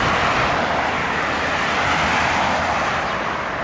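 A car driving past on the road: a steady rush of tyre and engine noise that eases slightly near the end.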